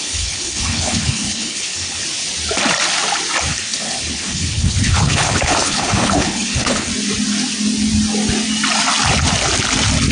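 Shallow muddy water splashing and sloshing as a hand net is worked through it, with a single sharp click about two and a half seconds in. Near the end it grows louder as the net is lifted and water trickles and pours out through the mesh.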